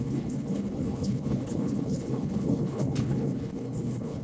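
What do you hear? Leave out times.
Logs burning in a fireplace: a steady low rumble of the fire with many scattered small crackles and pops.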